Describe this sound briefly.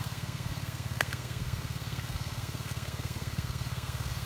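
A motor running steadily with an even, low pulsing hum.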